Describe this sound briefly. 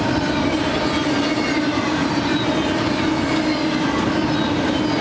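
Freight train of double-stack container well cars rolling past steadily, the wheels clattering over the rails, with short high squeals from the wheels scattered throughout.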